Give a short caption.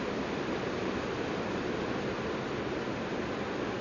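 Strong rain falling steadily on a metal roof: a dense, even rush of noise with no breaks or changes.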